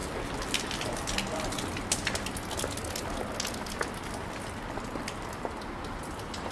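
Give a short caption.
Steady rain, with single drops ticking sharply on an umbrella overhead.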